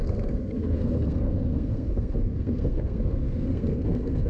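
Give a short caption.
Steady wind buffeting on a handlebar-mounted camera microphone, mixed with the rumble and rattle of mountain bike tyres rolling downhill over a loose gravel dirt track.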